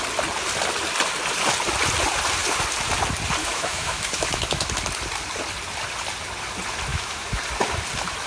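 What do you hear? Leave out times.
Shallow creek water running and trickling.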